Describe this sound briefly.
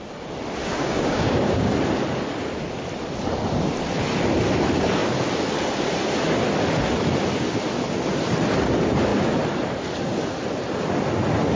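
Ocean surf on a beach.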